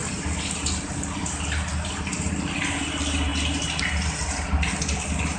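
KDK ceiling fan running at speed: a steady rushing of moving air with a constant low motor hum.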